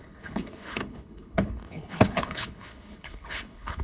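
Hands working an MGB's vinyl packaway hood, pulling the fabric tight and fastening its clips to the car body: a string of irregular soft knocks and clicks, the sharpest about one and a half and two seconds in.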